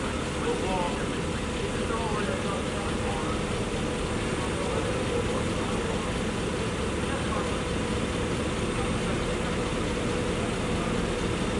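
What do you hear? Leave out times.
Parked police SUVs idling with a steady hum, under faint, distant voices.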